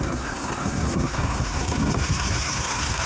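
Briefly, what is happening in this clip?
Wind gusting and buffeting the microphone in low, irregular rumbles.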